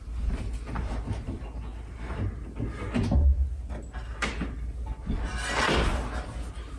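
A glass console table being handled and lifted: scattered light knocks and bumps, a dull thud about three seconds in, and one sharp knock about five and a half seconds in, the loudest of them.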